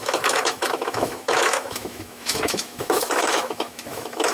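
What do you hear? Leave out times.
Blankets being shaken out and flapped down over a bed: a series of fabric swishes and rustles.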